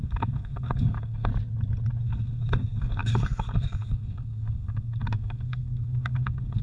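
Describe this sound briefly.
Vehicle engine running with a steady low drone while driving slowly over a rough dirt road, with frequent knocks and rattles from the bumps and a couple of brief scraping hisses.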